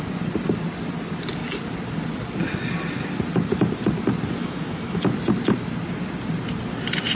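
Light taps and clicks of stamping supplies handled on a craft table, with a cluster of quick taps in the middle, over a steady low hum.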